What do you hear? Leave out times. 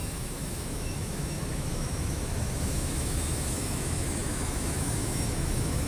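Dense road traffic of cars, motorbikes and buses passing close by: a steady, even wash of engine and tyre noise.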